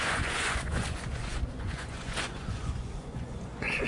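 Paper napkin rustling close to a clip-on microphone as a mouth is wiped, loudest in the first second, over a low rumble of wind on the microphone. A brief high-pitched sound comes near the end.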